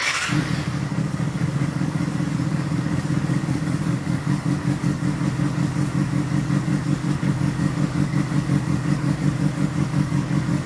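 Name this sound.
motorcycle engine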